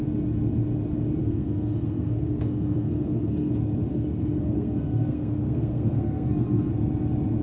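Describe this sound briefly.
Cabin noise inside an Airbus A330-900neo climbing after takeoff: a steady, loud rumble of the Rolls-Royce Trent 7000 engines and airflow, with a steady hum over it.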